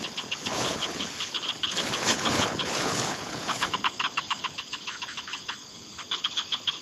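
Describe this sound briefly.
Outdoor ambience with insects calling in trains of fast, regular pulses over a steady hiss.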